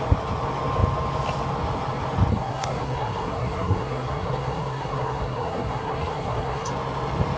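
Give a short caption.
Steady low drone of a fishing boat's machinery running, with a few short clicks and knocks scattered through.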